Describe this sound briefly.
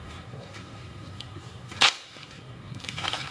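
Bamboo poles and split bamboo strips knocking and clattering as they are handled and set down on a pile.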